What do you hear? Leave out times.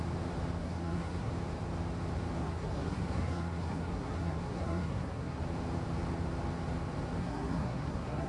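Ikarus C42 ultralight aircraft in flight: its engine and propeller droning steadily, heard from inside the cockpit.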